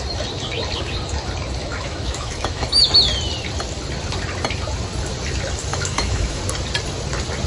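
Wind rumbling on the microphone, with a short high bird call about two and a half seconds in: two quick notes and a falling note.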